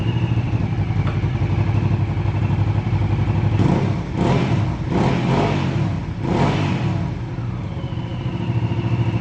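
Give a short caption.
Hyosung GV650 Aviator's V-twin engine running steadily, with a handful of short sharp bursts along the way.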